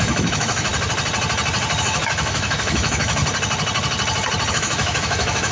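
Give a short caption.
Eicher Pro 2059 truck's diesel engine running steadily with a rapid, even clatter, supplying air through a hose that is inflating the truck tyre.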